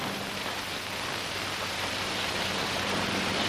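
Several horses riding in on dirt, their hoofbeats blending into a steady rumble that slowly grows louder, over the low hum of an old film soundtrack.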